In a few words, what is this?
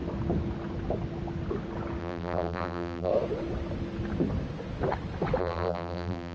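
trolling motor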